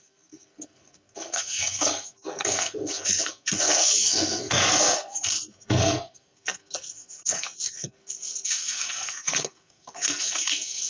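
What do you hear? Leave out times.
Someone rummaging and searching through papers and small objects, with irregular rustling and light clattering that comes in short bursts and pauses.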